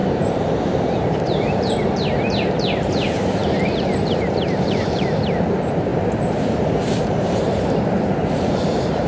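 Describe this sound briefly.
Songbirds singing over a steady low rushing outdoor background.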